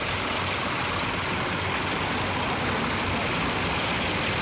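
Tracked self-propelled guns driving past in a column: a steady mix of heavy diesel engine hum and track noise.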